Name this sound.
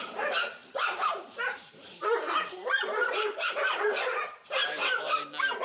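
dog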